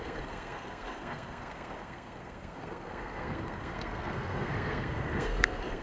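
Steady rush of water and wind as a kiteboard planes across choppy sea, picked up by a camera strapped to the rider, with a single sharp click about five seconds in.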